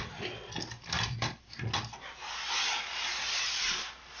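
A few plastic knocks from LEGO pieces being handled, then a large LEGO baseplate board with train track sliding across a tabletop for about two seconds.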